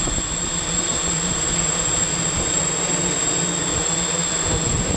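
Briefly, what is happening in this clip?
Octocopter's electric motors and propellers whirring steadily, heard from the camera mounted on its frame.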